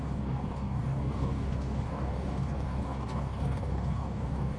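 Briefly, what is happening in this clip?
Cessna 150H's four-cylinder Continental O-200 engine and propeller running steadily at low power as the plane rolls on the ground, heard inside the cabin.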